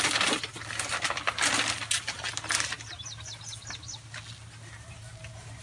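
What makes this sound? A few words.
bird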